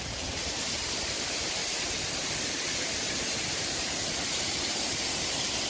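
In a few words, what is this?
waterfall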